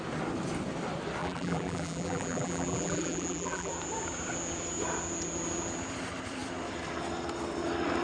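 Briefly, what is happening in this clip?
Police dogs panting during a search, over a steady high-pitched tone and a low steady hum.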